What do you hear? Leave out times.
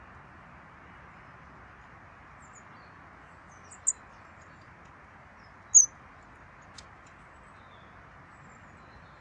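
Small birds giving short, high chirps.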